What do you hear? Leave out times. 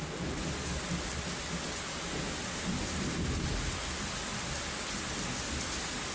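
Steady rain falling.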